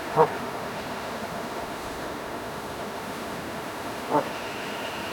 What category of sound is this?
Soundscapes > Nature